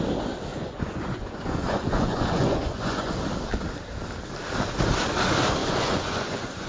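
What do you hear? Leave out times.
Skis scraping and carving over packed, chopped snow, the noise rising and falling with each turn, with wind buffeting the microphone.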